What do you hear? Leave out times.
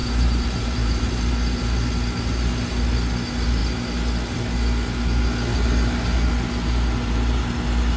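Residential heat pump outdoor unit running: the compressor's steady hum, with a constant tone over an uneven low rumble.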